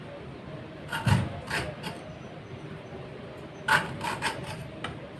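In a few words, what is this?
vegetable corer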